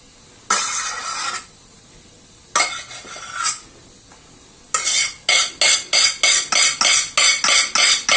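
Spoon scraping the last tomato sauce out of a metal saucepan: two short scrapes, then from about halfway a quick run of clinking scrapes against the pan, about four a second.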